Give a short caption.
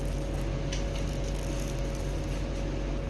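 Steady mechanical hum with a constant whine, with a few brief rattles of plastic granules trickling from a hand onto a pile.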